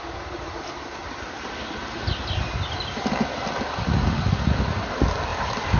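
An O gauge model Class 37 diesel locomotive and its loaded MGR coal wagons running on garden track, a low rumble with irregular knocks that grows louder about halfway through as the train comes close.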